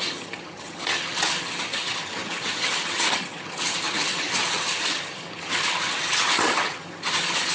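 Bubble wrap crinkling as a raccoon works it with its mouth and paws, with several sharp pops of the bubbles, the loudest about six and a half seconds in.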